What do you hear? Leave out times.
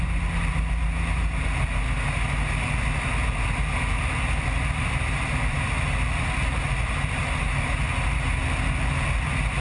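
The 1994 Chevrolet Camaro's rebuilt 3.4-litre V6 running steadily as the car drives slowly, heard from a camera mounted on the outside of the car.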